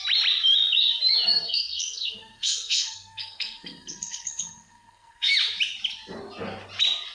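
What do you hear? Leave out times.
A caged konin parakeet chattering.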